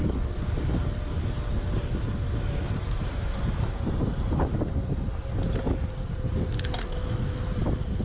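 Wind buffeting the microphone of a camera on a moving gravel bike, with steady rumble from riding and a few sharp clicks or rattles that come more often near the end. A faint steady hum underneath stops about seven and a half seconds in.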